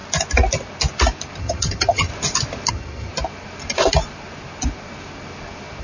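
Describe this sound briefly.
Typing on a computer keyboard.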